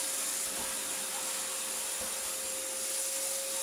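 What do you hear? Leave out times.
Vax Floormate hard-floor cleaner running steadily as it is worked over laminate flooring: a constant motor whine with one steady pitched tone.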